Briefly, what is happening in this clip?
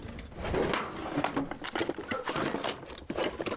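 Hand tools and small odds and ends clinking and rattling against each other in a Craftsman tool chest drawer as a hand rummages through them.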